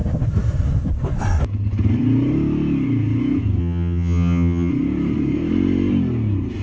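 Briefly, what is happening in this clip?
Welsh Pit Bike's small four-stroke single-cylinder engine revving up and down while being ridden over dirt and logs.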